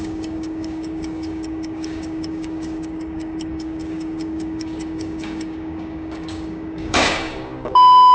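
A steady low hum with quick, even clock-like ticking, then a short burst of static and a loud, steady test-tone beep of a TV colour-bar transition near the end.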